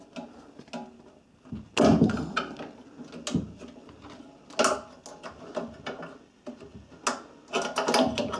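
Small metal clicks and knocks from the control cable and its linkage being worked free on a Honda GX160 engine. The loudest knock comes about one and a half seconds in, another about four and a half seconds in, and a quick run of clatter near the end.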